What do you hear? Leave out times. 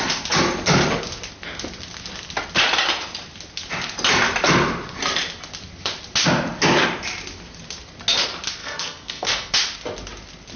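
Wood fire of kindling and split logs crackling in an open brick fireplace: a steady run of rapid, irregular pops and snaps.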